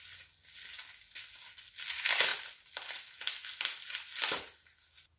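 Makeup product packaging being unwrapped by hand: a run of rustles and crackles that swell a few times and stop shortly before the end.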